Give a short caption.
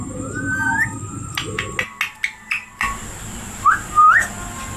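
Rose-ringed parakeet vocalising.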